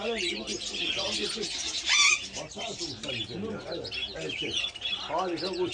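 Many caged small birds, budgerigars among them, chirping and chattering together, with one louder shrill call about two seconds in.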